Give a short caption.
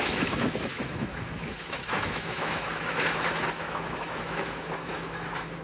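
Excavator demolishing a brick building.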